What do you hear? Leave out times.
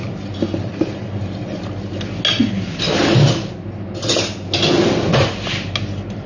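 A utensil clinking and knocking against a mixing bowl, with a few sharp knocks.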